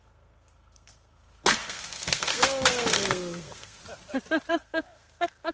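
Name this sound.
wood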